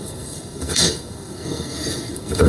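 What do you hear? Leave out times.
Pliers and hands pulling the old cord out of a small-engine recoil starter pulley: mostly quiet handling.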